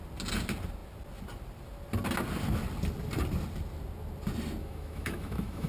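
Irregular knocks and clanks of hands and tools working on a rusted-out car body, the loudest cluster a little past one and a half seconds in, over a steady low rumble.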